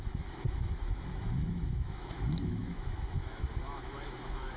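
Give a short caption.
A lifted 4x4 SUV's engine revving as it crawls up a steep rutted dirt climb. The pitch rises and falls in repeated pulls, with rough low rumbling in between.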